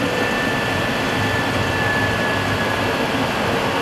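Steady engine and airflow noise heard inside an Airbus A320 flight deck during the initial climb after takeoff, with faint steady whining tones over the rush.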